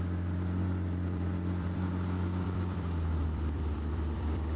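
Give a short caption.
Small boat's motor running steadily underway.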